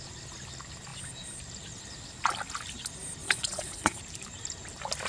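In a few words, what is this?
water splashing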